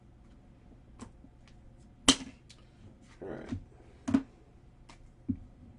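Hard plastic card holders and trading cards handled on a tabletop: a sharp click about two seconds in, a short sliding rustle, another click a second later, then a soft knock near the end.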